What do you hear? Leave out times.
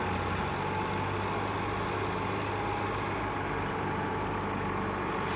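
Diesel tractor engines running steadily, working the hydraulic lift that tips loaded soil trailers.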